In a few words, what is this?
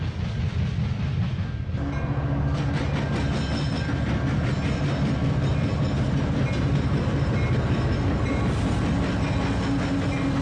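freight train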